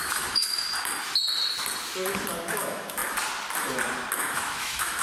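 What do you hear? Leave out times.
Table tennis rallies: the celluloid/plastic ball clicking sharply off the bats and the table in quick back-and-forth strokes, with short breaks between points.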